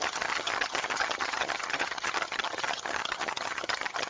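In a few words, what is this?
crowd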